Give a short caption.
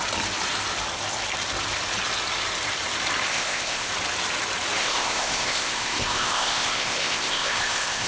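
Chicken curry sizzling in a frying pan as it is stirred with a spatula.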